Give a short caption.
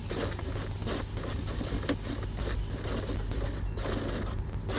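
Computerized electric sewing machine stitching through fabric: a low motor hum under a quick, even run of needle strokes, with cloth rustling as hands guide the fabric.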